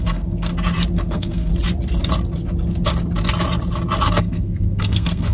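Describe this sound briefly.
Paper fast-food wrapping rustling and crinkling as a hand picks through the food on it, in a run of short crackles. A low steady hum sits underneath.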